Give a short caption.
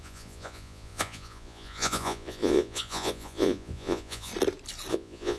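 A person biting and chewing pieces of hard green frozen ice: loud crisp crunches come in quick runs, with short pauses between the bites.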